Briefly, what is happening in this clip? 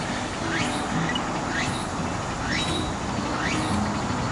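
An insect calling at night in a steady rhythm.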